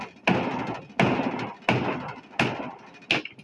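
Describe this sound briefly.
Hammer blows on wood.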